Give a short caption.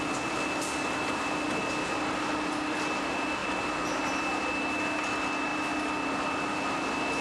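Machinery of a biscuit production line running: the tray conveyor and oven line make a steady, loud mechanical noise with a high whine throughout.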